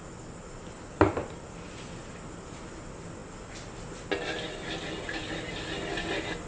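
A single sharp knock, then a wooden spatula scraping around the bottom of a metal wok through the cooking oil for about two seconds.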